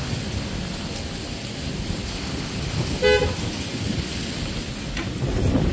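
Wind buffeting the microphone in a steady low rumble, louder near the end. About three and a half seconds in comes one short, high toot.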